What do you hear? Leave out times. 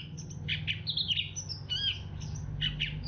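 Orange-headed thrush singing.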